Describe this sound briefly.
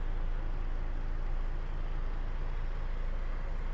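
Paccar MX 410 bhp six-cylinder turbo diesel of a DAF XF105 idling steadily, heard from inside the cab.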